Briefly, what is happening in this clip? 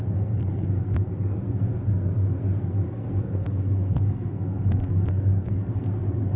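A steady low hum or rumble that does not change, with faint scattered clicks over it.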